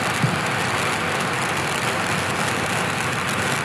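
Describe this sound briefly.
Black Cat Summer Rain ground fountain spraying sparks with a loud, steady rushing hiss.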